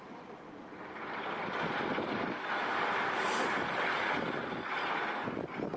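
Twin-engine jet airliner climbing out after takeoff, its engines at takeoff thrust: a broad rushing jet noise that swells about a second in, is loudest in the middle and fades near the end as the aircraft draws away.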